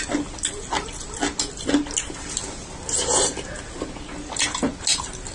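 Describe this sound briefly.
A person chewing and eating, with soft mouth clicks and sharp clicks of a metal fork and spoon on a large cast-iron pot.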